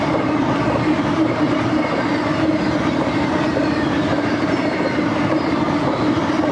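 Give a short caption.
A double-stack intermodal freight train's cars rolling by on steel rails, a loud steady rumble with a constant squealing tone.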